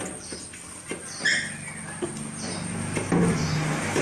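Light clicks and taps of fingers and hands working rice on steel plates, with a sharper knock on the metal about three seconds in. A short high squeak sounds about a second in.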